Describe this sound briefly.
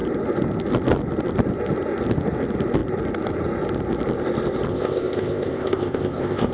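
Steady wind and road rush on a bike-mounted camera's microphone as a road bicycle rolls along at about 40 km/h, with scattered small clicks and knocks through it.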